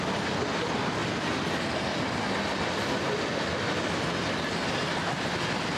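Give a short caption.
Mixed freight cars of a long BNSF train rolling past close by: a steady, loud noise of steel wheels running on rail.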